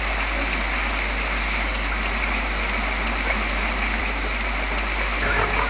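Steady, even background hiss with a low hum underneath; no distinct calls, footsteps or other events stand out.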